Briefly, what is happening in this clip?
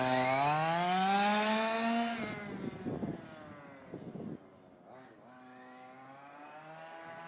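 Fifth-scale RC car's small two-stroke gas engine revving up, dropping off and revving again as the car runs, with popping. The engine is tuned too lean: it is drying out, not getting enough fuel, and is close to seizing.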